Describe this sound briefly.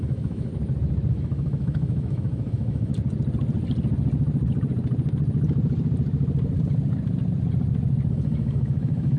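A motor engine running steadily with a low, even drone.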